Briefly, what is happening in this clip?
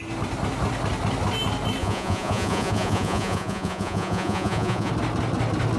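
Lanz Bulldog tractor's single-cylinder two-stroke engine running.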